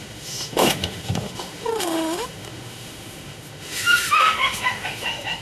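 A dog whining with short yelps, a pitched call that dips and rises, plus a sharp knock about half a second in.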